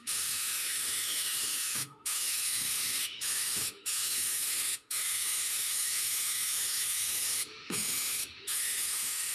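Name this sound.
spray can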